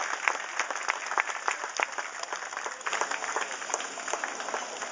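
Audience applauding, a dense patter of hand claps that thins out and fades toward the end.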